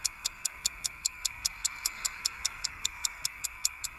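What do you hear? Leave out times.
A clock ticking steadily in a quiet room.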